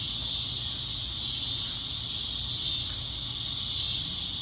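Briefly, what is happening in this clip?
Steady, high-pitched trilling of an insect chorus, with a low rumble underneath.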